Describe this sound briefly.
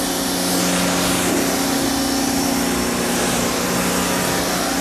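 An 1800 W electric pressure washer running steadily: the motor and pump hum while the wand's jet hisses against a car's body.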